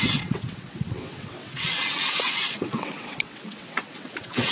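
Fishing reel giving out a hissing buzz in three bursts of about a second each while a fish is fought on a hard-bent jigging rod.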